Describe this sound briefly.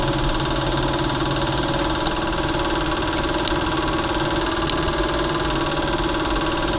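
Film projector running steadily.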